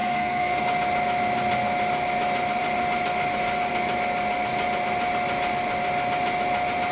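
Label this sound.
lathe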